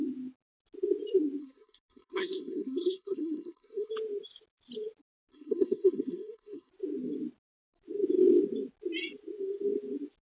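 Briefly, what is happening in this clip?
Domestic racing pigeons cooing: low coos one after another with short breaks between them. A few faint, brief high chirps can be heard now and then.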